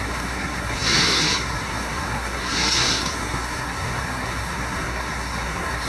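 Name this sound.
breathing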